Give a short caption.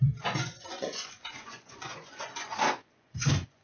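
Cardboard retail box of hockey card packs being torn open by hand and the packs pulled out: an irregular run of short tearing, rustling and knocking sounds.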